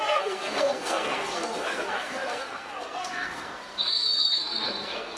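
Spectators and players chattering and calling out at a small football ground. Near the end a referee's whistle sounds once, a steady shrill tone held for about a second and a half, signalling the free kick to be taken.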